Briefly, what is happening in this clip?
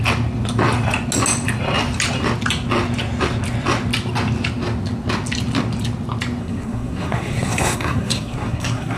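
Close-up eating sounds: two people chewing mouthfuls of bibimbap, with many small clicks and taps of spoons against a stainless steel mixing bowl and a few louder clinks. A low steady hum runs underneath.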